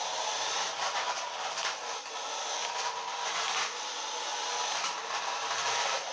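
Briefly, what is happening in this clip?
Small electric motor and plastic gears of a toy radio-controlled car running as it drives across a wooden floor, with its tyres on the boards. The whirr swells and drops as it is driven.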